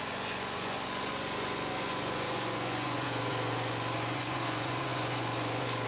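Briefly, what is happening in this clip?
Pressure washer running steadily: the drone of its motor and pump under the hiss of the water jet on wet paving slabs.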